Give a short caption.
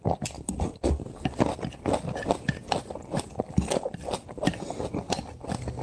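Slurping and chewing of instant noodles: a continuous run of quick, irregular wet slurps and smacks as noodles are sucked up from chopsticks and chewed.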